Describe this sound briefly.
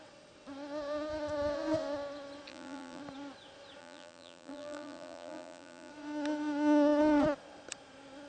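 A mosquito whining close to the microphone.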